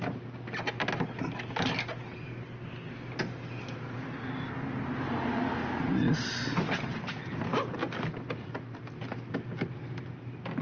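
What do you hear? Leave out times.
Clicks, knocks and plastic rattles from a Chevy Silverado door trim panel being handled and its wiring connectors unplugged.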